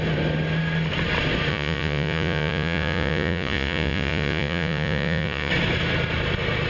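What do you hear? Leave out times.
Yamaha R6 sport bike's inline-four engine running while riding, its pitch stepping and gliding up and down with throttle and gear changes, over a steady rush of wind and road noise.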